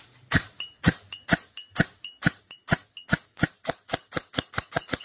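Arcturus Trinity Alpha Carbine airsoft rifle firing single semi-auto shots in a rapid string, about two dozen sharp cracks that come faster toward the end. Several are followed by a brief metallic ring as BBs hit the steel plate targets.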